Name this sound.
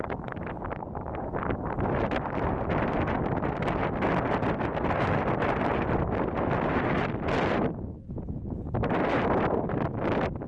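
wind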